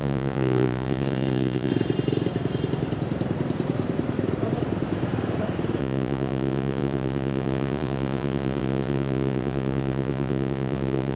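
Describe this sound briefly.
Motorbike engines idling in stopped city traffic, a steady running.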